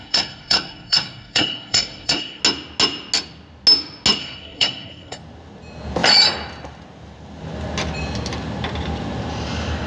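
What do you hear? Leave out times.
Hammer striking steel at a Hyundai bus's rear wheel hub.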